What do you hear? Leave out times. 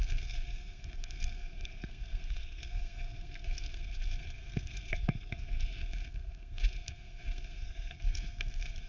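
Carbon enduro mountain bike descending a rough dirt and rock trail, heard from a camera riding with it: a steady rumble of tyres and wind on the microphone, broken by frequent sharp clacks and rattles as the bike hits rocks and roots.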